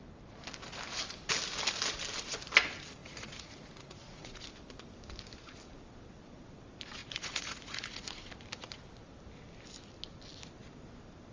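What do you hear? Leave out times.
Paper rustling as a stack of photo prints is handled and leafed through.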